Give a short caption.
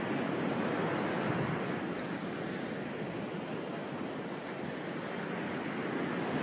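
Surf breaking on a sandy beach in stormy weather.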